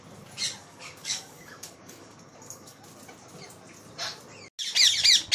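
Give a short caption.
Parrot chicks squawking in fast runs of rasping begging calls, in several short stretches.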